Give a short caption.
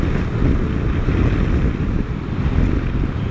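Wind rushing over a helmet-mounted microphone, with the Vespa GTS300 HPE scooter's single-cylinder engine running underneath.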